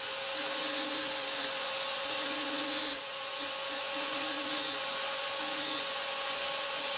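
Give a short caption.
Handheld angle grinder running at speed with an abrasive disc grinding the teeth of a steel brushcutter blade to sharpen them. It makes a steady high whine over a gritty hiss, with a lower note that comes and goes as the disc is pressed onto and lifted off the teeth.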